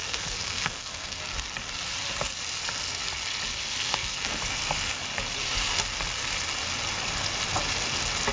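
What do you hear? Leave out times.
Tomatoes, onions and garlic sautéing in a nonstick pan with a steady sizzle.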